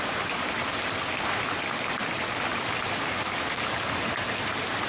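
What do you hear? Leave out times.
Steady rain falling on trees and foliage, a continuous hiss with scattered sharp ticks of drops striking nearby.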